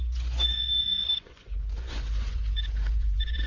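A metal detector sounding short high beeps and then a longer held tone of nearly a second, as it picks up a target in a freshly dug hole, with two more short beeps near the end. A few knocks at the start as the camera is set down, and a steady low rumble on the microphone that drops out briefly about one and a half seconds in.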